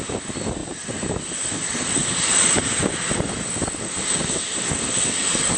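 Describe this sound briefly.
Jet engines of a Boeing 747-400D running at taxi power: a steady rush with a thin, high, steady whine on top.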